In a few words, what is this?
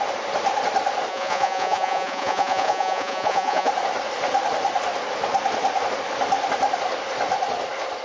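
train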